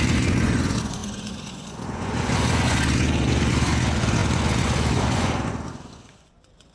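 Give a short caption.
Racing car engines revving hard and sweeping past in waves, the sound rising and falling as each pass comes and goes, with a few brief tyre squeals.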